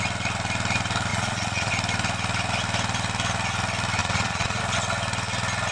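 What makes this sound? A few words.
tiller engine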